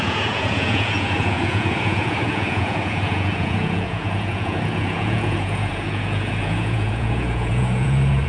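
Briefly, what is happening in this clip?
A Mercedes-Benz OH 1626 bus's diesel engine running steadily under load as the bus crawls around a steep hairpin bend.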